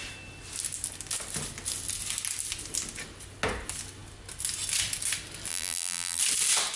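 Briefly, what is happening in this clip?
Dry, papery onion skin crackling and tearing as a yellow onion is peeled by hand.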